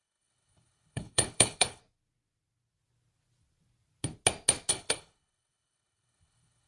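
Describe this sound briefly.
Light taps of a small steel hammer on copper wire lying on a steel bench block.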